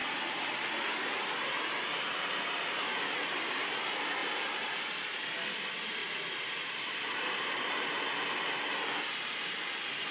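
Rimrock F220 forging spray wand blowing a steady hiss of compressed air and atomized die lubricant, cutting off suddenly near the end.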